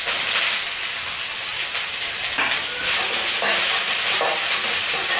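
Chopped onion sizzling in hot oil in a steel kadai, freshly added and being stirred with a spatula, the strokes standing out now and then over the steady sizzle.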